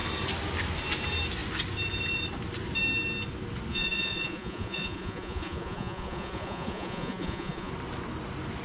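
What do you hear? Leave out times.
LiftHero CPD25 electric forklift manoeuvring.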